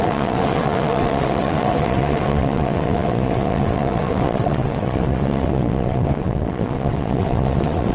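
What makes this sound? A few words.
wind noise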